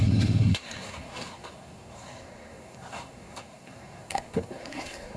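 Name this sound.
engine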